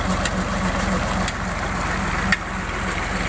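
Diesel tractor engine running steadily, driving a belt-driven irrigation water pump, with water gushing from the pump's outlet pipe into a concrete tank. Sharp ticks come through roughly once a second.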